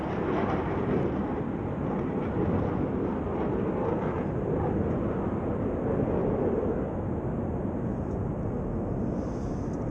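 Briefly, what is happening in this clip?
Suzuki DR650's single-cylinder four-stroke engine running steadily while riding.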